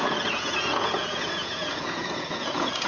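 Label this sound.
toy ATV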